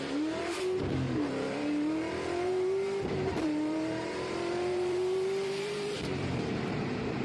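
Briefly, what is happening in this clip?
Supercharged 2003–04 SVT Cobra 4.6-litre V8 at full throttle with a Whipple twin-screw supercharger, its whine over the engine as the revs sweep up and down.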